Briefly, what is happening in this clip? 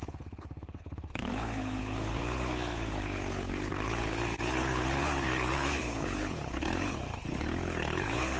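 Race ATV engine working through a slow, tight woods trail, its pitch rising and falling over and over as the throttle is opened and shut, with short drops when the throttle is closed.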